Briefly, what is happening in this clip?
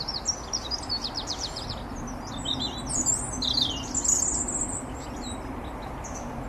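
Small birds singing and calling, several overlapping chirps and trills, over a steady low background rumble.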